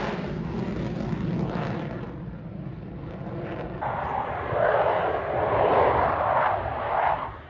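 The twin turbofan engines of a Boeing F/A-18 Hornet fighter jet running hard in a display manoeuvre, a continuous jet roar. It swells loudest a little past halfway, then falls away suddenly near the end.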